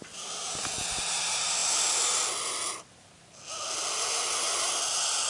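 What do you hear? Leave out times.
Newly hatched turkey vulture chicks hissing.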